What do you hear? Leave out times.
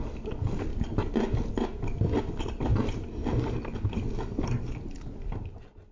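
Close-miked eating by hand: a dense, irregular run of wet chewing and mouth smacks, with fingers working rice on a metal tray.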